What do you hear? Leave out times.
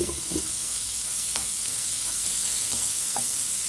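Chopped onions and ginger-garlic paste sizzling in hot oil in a nonstick frying pan, stirred with a wooden spatula that knocks the pan a few times.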